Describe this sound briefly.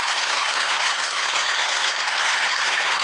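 Lionel O gauge model freight train rolling along FasTrack-style track laid on a hardwood floor: a steady clatter and rumble of the metal wheels on the rails.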